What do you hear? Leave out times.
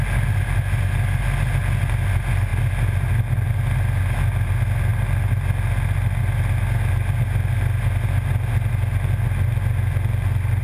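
Motorcycle cruising at a steady speed on a road: a steady low rumble of engine, wind and road noise, with no change in pace.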